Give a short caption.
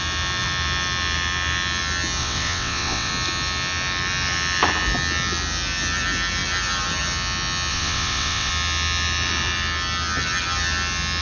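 Electric beard trimmers buzzing steadily as they shave the hair off a person's head.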